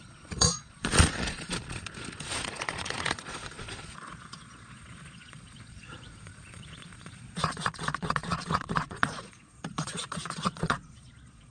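A teaspoon stirring coffee in a camp mug, clinking against the mug's sides in quick runs, then tapped four times on the rim with a short ring. A few knocks and rustling come first, as granules are spooned in from a plastic bag.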